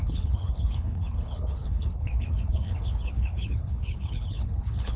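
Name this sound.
rooster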